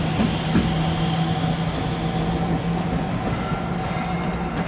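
EF210 electric locomotive running light at low speed, giving a steady electrical hum with a few thinner, higher steady tones above it and a few faint clicks.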